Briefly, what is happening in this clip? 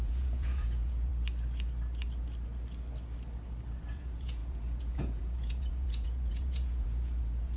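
Grooming shears snipping through a Bichon puppy's coat, in quick runs of crisp snips with short pauses between them. A steady low hum lies underneath.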